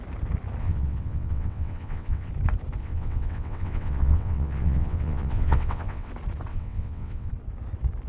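Wind buffeting the microphone over the low rumble of a mountain bike's tyres rolling fast down a dirt singletrack, with a few sharp clicks from the bike over bumps about two and a half and five and a half seconds in. The rumble dips briefly about seven and a half seconds in.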